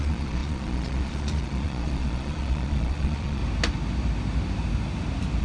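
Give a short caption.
Steady low rumble of an Airbus A321's cabin on the ground, with a couple of faint clicks.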